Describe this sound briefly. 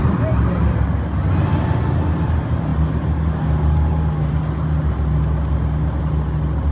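Monster truck supercharged V8 engines running loud and deep as two trucks race, echoing around an indoor arena.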